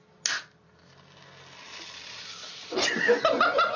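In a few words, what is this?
laughter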